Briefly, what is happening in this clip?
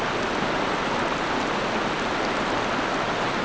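Mountain river rushing over rocks.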